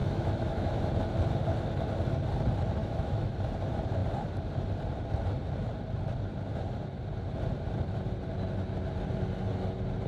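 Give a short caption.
Yamaha MT-09's inline three-cylinder engine running at steady cruising speed, with wind rushing past. The engine note rises slightly.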